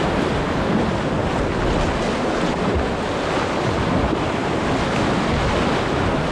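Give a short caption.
Rushing whitewater rapids splashing around a kayak's bow, heard close up from a camera on the kayak.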